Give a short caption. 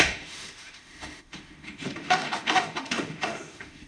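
Metal clinks, knocks and rattles of hand work on the engine as the EGR cooler's pipe and bracket are worked loose.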